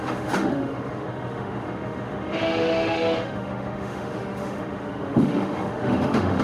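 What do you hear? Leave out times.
Onboard running sound of a KiHa 110 series diesel railcar: steady diesel engine and rolling noise with a few sharp knocks from the wheels and car.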